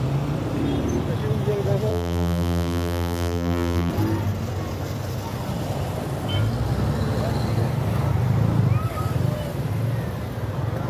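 Street noise on a phone recording: a steady low rumble of cars and engines, with indistinct voices calling in the background.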